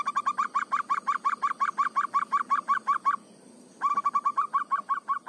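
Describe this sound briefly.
Zebra dove (perkutut) singing.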